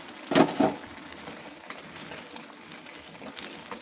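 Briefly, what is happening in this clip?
Gajar halwa (grated carrots in thickened milk and sugar) cooking over a steady hiss on full flame in a large metal pan.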